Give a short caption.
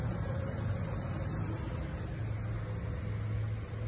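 Steady low rumble of a moving vehicle heard from inside the cabin: engine and road noise.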